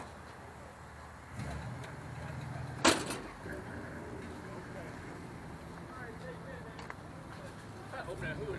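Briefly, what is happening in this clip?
Car engines running at idle in a lot.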